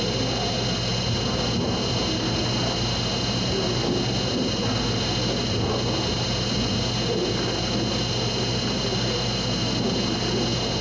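Indistinct chatter of people talking at a distance, under a steady hiss and low electrical hum, with a few faint knocks.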